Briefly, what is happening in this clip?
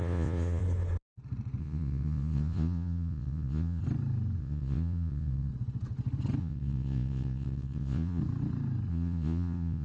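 Honda EX5 single-cylinder four-stroke engine running hard at high revs on a top-speed run, with wind rush.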